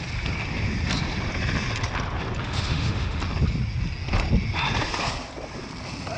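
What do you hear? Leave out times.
Wind buffeting an action camera's microphone and mountain-bike tyres rolling over dirt and dry leaves on a fast descent, with sharp knocks and rattles from the bike over bumps and a jump.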